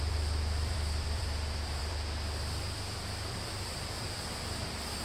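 Large dyno cooling fan blowing a steady rush of air with a low hum beneath it; the hum eases a little about two and a half seconds in.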